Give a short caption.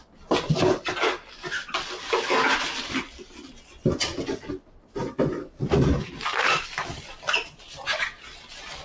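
Bubble wrap and a cardboard shipping box being handled: irregular crinkling, rustling and squeaking of plastic as a wrapped package is lifted out and unwrapped.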